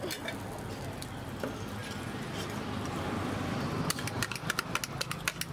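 Stall background noise with a few clinks, then, from about three and a half seconds in, metal spatulas clattering rapidly against an iron griddle, several strikes a second.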